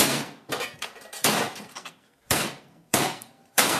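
Hammer blows on a projection TV's case, about seven sharp strikes less than a second apart, cracking the case open.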